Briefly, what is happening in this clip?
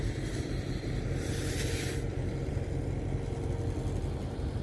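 Tractor engine idling steadily.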